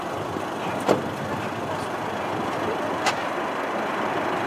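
McDonnell Douglas MD-11 freighter's three jet engines at takeoff power during its takeoff roll: a steady rushing noise that slowly grows louder. Two brief sharp clicks come about one and three seconds in.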